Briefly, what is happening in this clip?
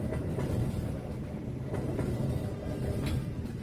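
Passenger train coaches rolling past at close range: a steady rumble with the wheels clacking over rail joints at a regular beat.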